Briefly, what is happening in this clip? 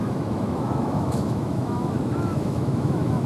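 Steady low outdoor background noise with faint, indistinct voices in it.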